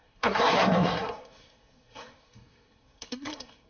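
A ladleful of yogurt poured into a cloth straining bag, splashing loudly for about a second and then fading. A few short knocks follow, as of the metal ladle about three seconds in.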